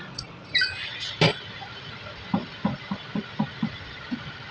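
Metal lathe with a plastic PPR pipe fitting in its chuck: two sharp metallic clinks, the second the loudest, then a run of about seven knocks, roughly three a second, as the chuck begins turning.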